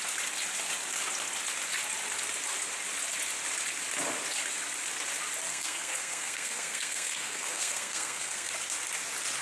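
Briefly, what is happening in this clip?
Heavy rain falling, a steady hiss dotted with many single drops ticking.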